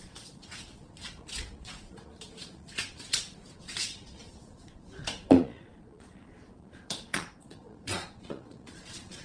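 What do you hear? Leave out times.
A small rubber super ball bouncing and skittering on a wooden floor, mostly light taps and clicks, with three louder thuds.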